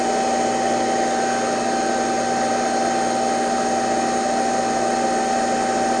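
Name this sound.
metal lathe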